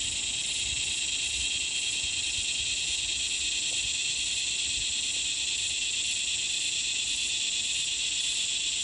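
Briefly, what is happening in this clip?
Steady chorus of insects: layered high-pitched buzzing, with a regular pulsing at the very top.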